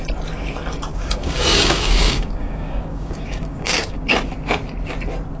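Close-up eating sounds: a short breathy hiss about two seconds in, then crisp crunches as a raw green pepper is bitten into and chewed, three sharp snaps in quick succession around the four-second mark.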